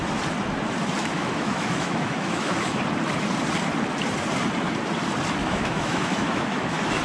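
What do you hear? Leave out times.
Steady rushing of a fast river over a stony bed.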